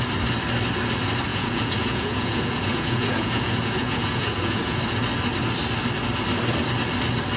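A steady low machine hum, unchanging throughout, like a household appliance running.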